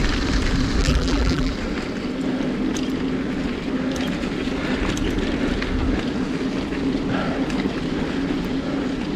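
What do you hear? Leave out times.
Mountain bike rolling along a stony dirt track.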